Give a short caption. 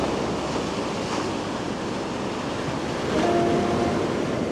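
Steady rushing of sea surf.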